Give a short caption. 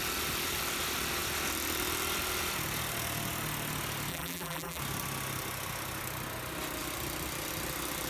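Honda Dream motorcycle's single-cylinder four-stroke engine running steadily while riding, with road and wind noise. The engine pitch shifts a few times as the speed changes.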